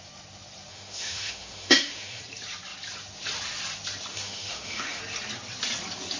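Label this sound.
water tap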